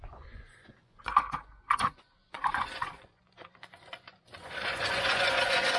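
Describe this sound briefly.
A few short metal clanks from a hydraulic floor jack being let down.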